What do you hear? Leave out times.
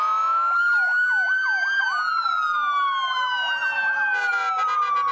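Several emergency-vehicle sirens sounding together as sheriff's patrol vehicles drive slowly past.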